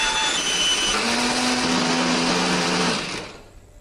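Countertop glass-jar blender running at full speed, grinding shallots, garlic and candlenuts with a little water into a spice paste. It switches off a little before the end and winds down.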